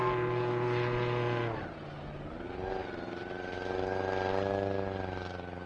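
1.6-class racing hydroplane engine running at high revs. About two seconds in, the pitch falls and the sound drops in level, then it climbs back and holds a steady, slightly rising note.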